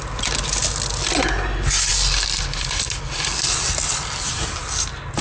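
Plastic bags rustling and crinkling while costume jewellery is handled, with a scatter of small clicks from pieces knocking together and a longer rustle about one and a half seconds in.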